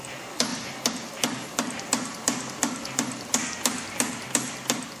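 100-pound Little Giant mechanical power hammer striking red-hot steel with light blows, in an even rhythm of about three a second that starts about half a second in. Its drive motor hums steadily underneath.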